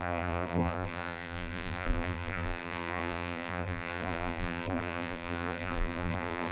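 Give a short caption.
Banshee Scream downhill mountain bike descending a rough, washed-out forest trail: continuous clatter and rattle of the bike over roots and stones, with the tyres crunching on the dirt and frequent sharper knocks from hard hits.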